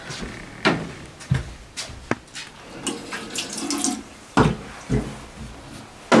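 Bathroom sink tap running briefly amid the knocks and clicks of a mirrored medicine cabinet door being handled. The loudest knock comes near the end.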